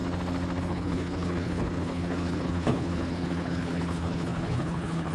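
Helicopter running steadily, a constant engine drone with a fast rotor pulse underneath; a single sharp click about two and a half seconds in.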